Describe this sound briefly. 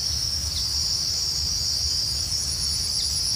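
Steady chorus of insects, a continuous high-pitched shrill buzz, with a few faint short chirps now and then.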